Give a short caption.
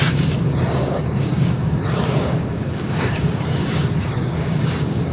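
A hand raking and scooping through a heap of dry crushed stone and coarse sand.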